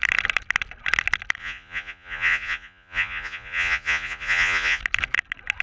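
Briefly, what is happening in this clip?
Radio-controlled car driving over snow, its motor and drivetrain whining and its chassis chattering, heard from a camera mounted on the car.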